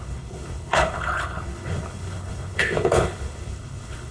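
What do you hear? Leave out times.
Three sharp clicks or taps of handling: she is putting argan oil in her hair.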